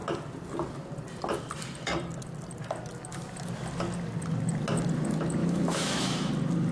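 Silicone spatula stirring a thick egg and semolina batter in an aluminium pot, knocking against the pot's side every half second to a second, while liquid egg mixture is poured in from a glass bowl. A louder swish comes about five and a half seconds in, over a steady low hum.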